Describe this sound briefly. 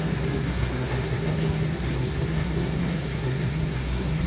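Diesel engine of a Kubota mini excavator running steadily.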